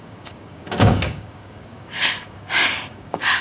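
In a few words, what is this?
door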